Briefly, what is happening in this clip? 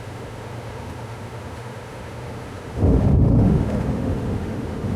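Thunderstorm: steady rain hiss.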